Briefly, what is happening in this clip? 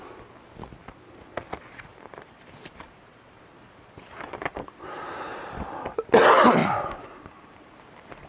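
Paper leaflets and packaging handled, with small clicks and rustles.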